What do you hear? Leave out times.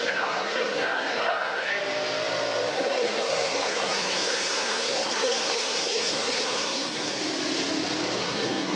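Dirt-track stock car engines racing, their pitch falling as the drivers lift for a turn and climbing again as they get back on the throttle.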